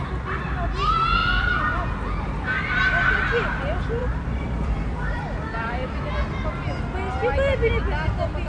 End of School Childrens Playground
One of Berlins most characteristic late afternoon sounds, here with distant roars from Tegel airport.
Berlin, Germany, 3 November 2011